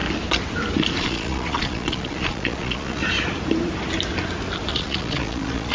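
A person chewing and biting pizza crust close to the microphone, with irregular small mouth clicks and a few crisper bites.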